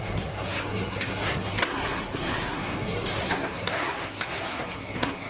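Irregular clatter of metal knocks and scrapes from a hand tool working in the steel drip tray under a chicken rotisserie, over a steady low hum.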